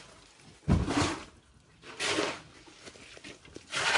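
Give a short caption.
Hand work on a concrete pour.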